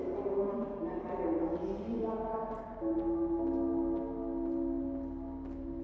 Vlakové nádraží Liberec Nákladní, Liberec, Česko - Central station Liberec
Central station, train arrival announcement, heels in the subway and the sound of the waiting train engine.
Severovýchod, Česká republika, June 2020